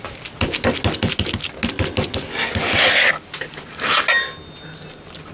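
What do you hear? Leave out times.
Hands slapping and pressing raw minced meat into patties on a wooden board.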